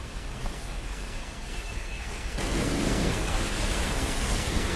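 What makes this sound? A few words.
ambient noise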